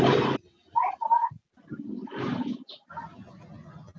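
A child's voice coming through a video call, loud for the first half-second and then in short broken-up snatches, distorted by the call's audio compression.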